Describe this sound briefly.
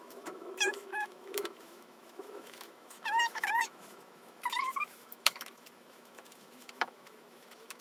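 A bicycle tyre being worked on its rim by hand.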